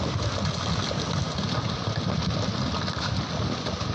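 Rockfall in a landslide: rocks and boulders tumbling down a rock face as a continuous low rumble, with repeated sharp cracks of stone striking stone.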